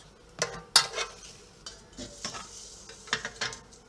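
A fork clinking and scraping against a stainless steel bowl as raw eggs are beaten, with a run of sharp, irregular metallic clicks that ring briefly.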